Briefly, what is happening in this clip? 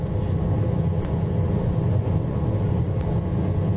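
Diesel locomotive running steadily while rolling along the track, with a deep engine rumble and a few steady tones.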